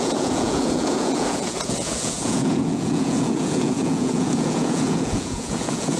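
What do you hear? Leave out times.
Snowboard sliding and scraping over groomed snow, swelling and easing in long stretches as the rider moves from turn to turn, with wind rushing over the action camera's microphone.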